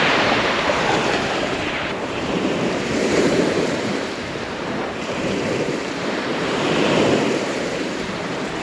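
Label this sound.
sea waves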